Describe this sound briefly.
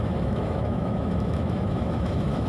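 Steady road and engine noise inside a moving car's cabin, with a thin steady high tone running under it.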